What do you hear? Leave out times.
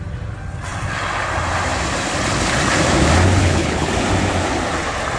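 Jeep Gladiator Rubicon pickup driving through a muddy puddle close by.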